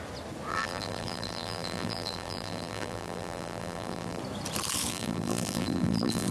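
Crisps crunching in a mouth: a few loud crunchy bites starting about four and a half seconds in. Small birds chirp throughout, a duck quacks twice near the start, and a car engine begins to come closer near the end.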